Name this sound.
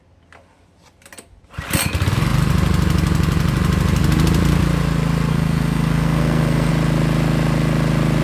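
pressure washer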